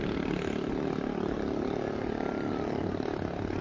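Small racing boats' underbone motorcycle engines running at speed across the water, a steady engine drone.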